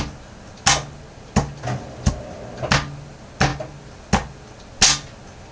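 A 2-litre plastic Sprite bottle, held by its label section, striking the top of a person's head. There are about nine sharp hits at a steady pace of roughly one and a half a second, the loudest about four and a half seconds in.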